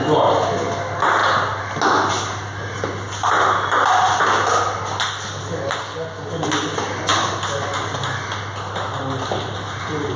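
Table tennis balls clicking off tables and bats in irregular sharp ticks, coming about two a second from midway on.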